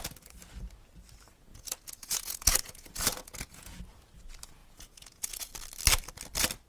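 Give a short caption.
Foil trading-card pack wrappers being torn open and crinkled by hand, in irregular bursts of tearing and crackling.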